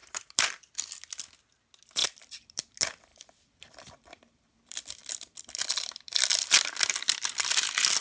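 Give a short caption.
Thin clear plastic wrap being peeled and torn off a plastic Mini Brands capsule ball, crinkling.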